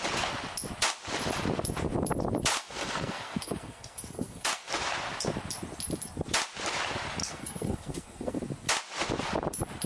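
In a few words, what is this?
pistol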